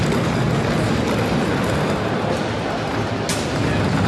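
Steady, reverberant ambience of a large hall: indistinct movement and background noise with no clear voices, and one short click about three and a half seconds in.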